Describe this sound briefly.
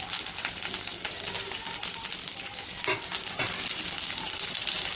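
Sliced onions and garlic cloves sizzling and crackling in hot oil in a clay pot, starting as they are tipped in, as they begin to sauté.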